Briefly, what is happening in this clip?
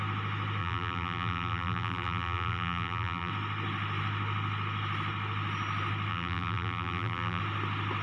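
A JLG boom lift's engine running steadily.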